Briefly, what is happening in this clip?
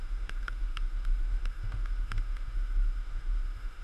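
Steady low wind rumble on the camera microphone over the swish of water along the hull of a Hobie Tandem Island sailing kayak under way, with scattered light clicks.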